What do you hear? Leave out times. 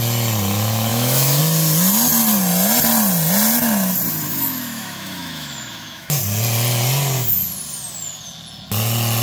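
Off-road tube-frame 4x4 buggy's engine revving hard under load as it climbs a steep slope. The revs rise and fall over and over in quick surges, and the sound cuts off abruptly several times.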